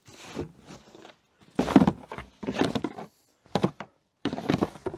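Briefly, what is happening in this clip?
Snow being swept off a tractor-mounted snowblower's housing with a brush, in about seven short, irregular swipes.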